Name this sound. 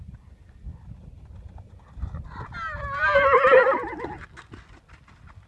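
horse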